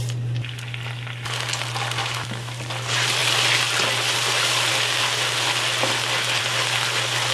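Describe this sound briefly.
Battered chicken pieces deep-frying in hot oil in a steel wok, a steady fizzing sizzle, with a metal skimmer clinking against the wok a few times.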